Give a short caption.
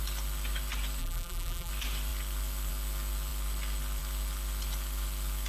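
Steady low electrical mains hum from the recording setup, with sparse faint clicks of computer keyboard keys as Urdu text is typed slowly.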